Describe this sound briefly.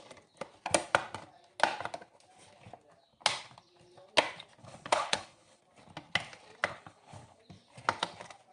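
Irregular plastic clicks and knocks as the plastic motor-housing parts of a Mondial desk fan are handled and snapped together.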